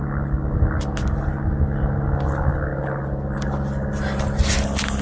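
A steady low engine hum, with a few light clicks over it.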